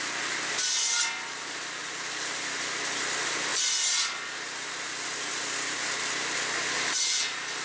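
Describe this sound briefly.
Cordwood buzz saw's 30-inch circular blade, belt-driven by an 8 hp Tecumseh engine, cutting slab wood.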